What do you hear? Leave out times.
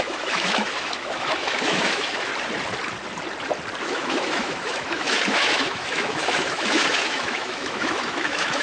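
Bow wave of the sail training ship Malcolm Miller, under sail in a light wind, heard from the lee quarter: water washing along the hull in uneven surges.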